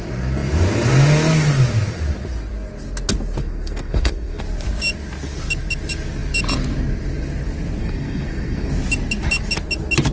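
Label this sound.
car engine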